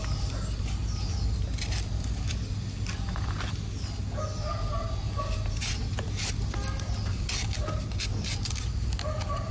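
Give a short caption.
Chickens clucking in short, repeated calls, mixed with scattered sharp clicks and taps over a steady low rumble.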